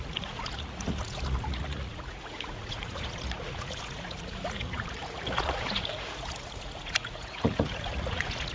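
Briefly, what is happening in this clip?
Wooden paddles stroking through river water as an open canoe moves along, with small splashes and knocks.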